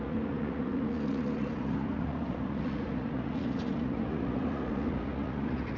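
A steady low drone and rumble of vehicle noise, with a held hum that fades out near the end and a couple of faint clicks.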